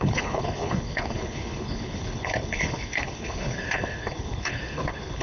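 Irregular light clicks and knocks as a new serpentine belt tensioner pulley assembly is handled and worked down into its mount in the engine bay, about ten scattered taps.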